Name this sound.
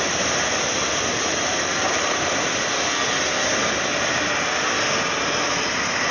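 kart engine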